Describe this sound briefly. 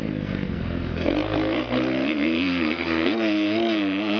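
Kawasaki KX250F four-stroke single-cylinder motocross engine heard from the rider's helmet, revving hard and backing off over and over as the bike accelerates, shifts and slows along the dirt track, its pitch climbing and dropping many times.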